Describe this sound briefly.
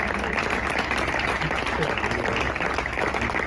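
Audience applauding: dense clapping from many hands at an even level.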